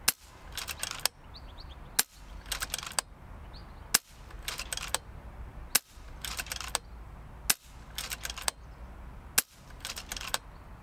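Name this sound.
air rifle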